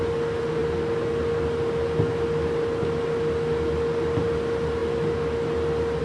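Steady single-pitch electrical hum from the DC welder supplying current for electrolytic etching of stainless steel in salt water, with a faint lower hum beneath it.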